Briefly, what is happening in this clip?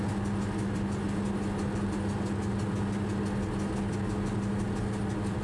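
Train running along the line, heard from inside the driver's cab: a steady low hum from the traction equipment over continuous rolling noise.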